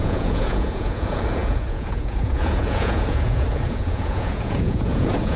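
Wind rushing over an action camera's microphone during a downhill ski run, with the hiss of skis or board edges scraping over packed snow.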